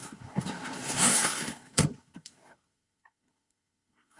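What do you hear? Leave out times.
Cardboard shipping box being opened by hand: the tape is slit with a pen-like tool and the flaps scrape and rustle.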